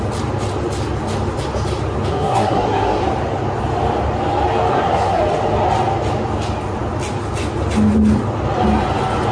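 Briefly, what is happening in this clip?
Slant safety razor scraping through lather on the face in short strokes, over a chainsaw running outside.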